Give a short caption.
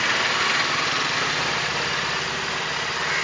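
A small engine running steadily at idle, over general outdoor traffic noise.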